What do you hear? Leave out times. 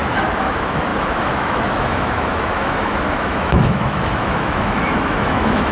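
Distant aerial firework shells bursting.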